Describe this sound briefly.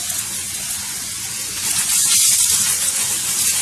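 Paratha sizzling on a hot tawa.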